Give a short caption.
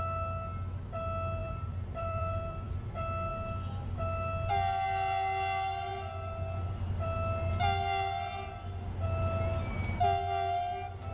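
Horn of the INKA-built diesel-hydraulic locomotive DHL 9001 sounding six blasts, the fourth held longer than the rest, over the steady rumble of the running locomotive.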